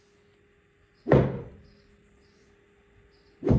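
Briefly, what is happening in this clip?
A long thin wooden stick beating a heap of raw sheep's wool, the traditional way of loosening and fluffing fleece by hand.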